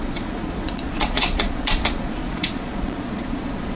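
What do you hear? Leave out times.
Computer keyboard keys being pressed.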